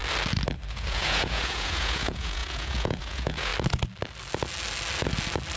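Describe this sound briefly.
Professional 1.3G fireworks display heard from the firing line: shells firing from mortar racks in rapid succession, many sharp reports one after another, with waves of crackling over a low rumble.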